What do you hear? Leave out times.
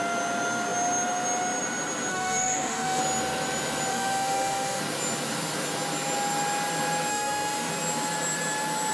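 Small Hoover vacuum cleaner's motor speeding up under ever-increasing supply voltage, its whine climbing steadily in pitch and getting louder throughout, with the rush of air over it. The motor is being overdriven well past its rating on the way to failure.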